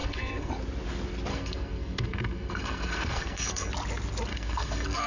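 Handling noise in a fishing raft: scattered knocks and clicks, one louder thump about three seconds in, over a steady low rumble. A short voice sounds near the end.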